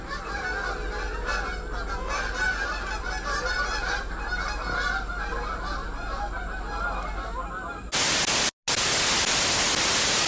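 A flock of birds calling in a dense chatter. About eight seconds in, it gives way to a loud burst of TV static that drops out briefly a couple of times.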